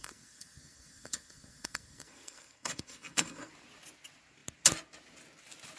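Light metal clinks and knocks in small clusters, the sharpest about five seconds in, from handling the parts of a titanium wood-burning tent stove.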